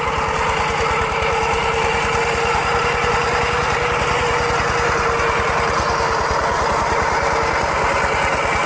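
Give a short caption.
Kubota RT120 single-cylinder diesel engine of a two-wheel walking tractor running steadily under load, pulling cage wheels through wet paddy mud.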